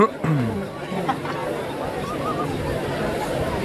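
Rugby players shouting and calling to each other on the pitch as a lineout forms. A loud shout comes right at the start, with a voice dropping in pitch just after, followed by scattered shorter calls.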